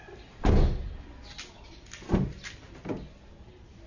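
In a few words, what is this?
car door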